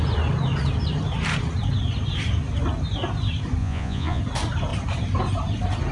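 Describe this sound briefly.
Chickens clucking and cheeping, many short high calls in quick succession, with a few sharp clicks.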